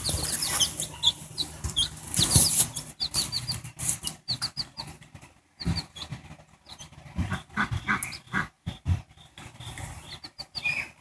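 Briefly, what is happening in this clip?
Chickens clucking softly, with runs of short, high peeps typical of chicks, and a mother hen with her young chicks, the chicks peeping among scattered brief soft knocks.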